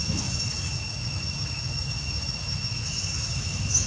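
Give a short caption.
Insects in woodland.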